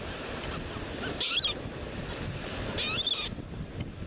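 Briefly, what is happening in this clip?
Laughing gulls calling.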